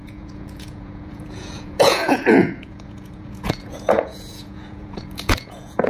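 A man eating meat torn from a boiled pig's head: two short throaty coughs about one and a half seconds in, then scattered sharp clicks and smacks as he pulls meat off the bone and chews.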